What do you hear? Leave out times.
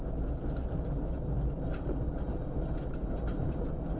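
Rally car driven hard on a dirt road, heard from inside the cabin: the engine running at speed under a loud, steady rumble of road noise, with frequent gravel ticks against the body.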